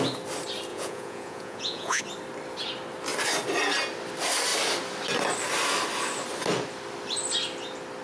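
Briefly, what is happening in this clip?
Steel plates and small screws handled on a wooden tabletop.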